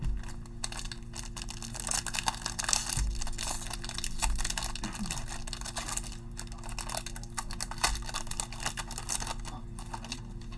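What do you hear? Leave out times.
Foil wrapper of a Mosaic football card pack being torn open and crinkled.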